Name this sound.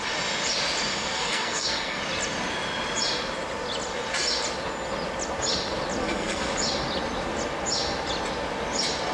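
bird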